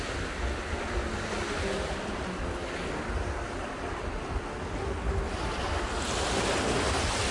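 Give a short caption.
East Sea waves breaking and washing up on the beach, swelling and falling back several times, with wind rumbling on the microphone.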